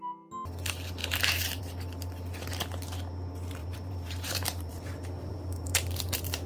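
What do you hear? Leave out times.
Green corn husks rustling and tearing as the outer leaves are stripped from fresh ears of corn, a string of sharp crinkles.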